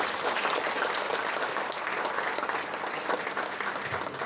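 Audience applauding, starting abruptly and holding steady, easing slightly near the end.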